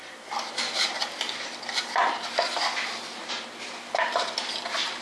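Small clicks and clinks of pliers and safety wire being worked by hand on airline fittings, irregular, with the sharpest click about two seconds in.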